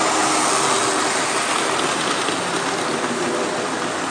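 Model train running past on the track: a steady rolling rumble of wheels on the rails and the locomotive's motor, with a thin high whine coming and going from about two seconds in.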